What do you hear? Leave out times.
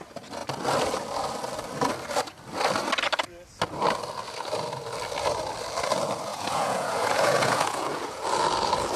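Skateboard wheels rolling over the concrete of an empty swimming pool, with sharp knocks from the board. The sound breaks off at a few cuts between clips.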